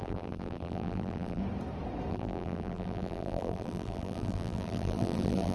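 Wind gusting and buffeting the microphone with a low rumble, swelling to a stronger gust about five seconds in.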